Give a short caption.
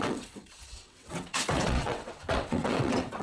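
Terracotta hollow-brick blocks and mortar rubble knocking together and breaking as they are thrown out of a wall opening.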